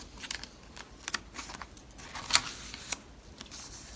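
Paper and card being handled and a journal page turned: soft rustling with scattered light clicks and taps, the sharpest about two and a half seconds in.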